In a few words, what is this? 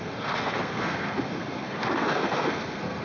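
fish splash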